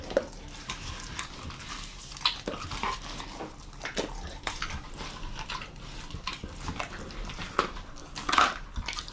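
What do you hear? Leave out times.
German Shepherd mix eating raw monkfish.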